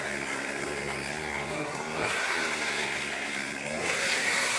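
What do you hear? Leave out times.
Gas string-trimmer engine driving a pole-saw chain attachment, revved up and down repeatedly between idle and high speed.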